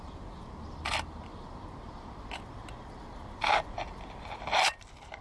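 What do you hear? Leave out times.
Eastern gray squirrel digging and scratching in crusty snow close to the microphone: a series of short scraping, crunching bursts.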